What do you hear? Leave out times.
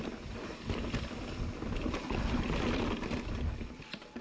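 Mountain bike rolling fast down a dirt singletrack: wind buffeting the handlebar-mounted camera's microphone, together with tyre noise and the bike rattling.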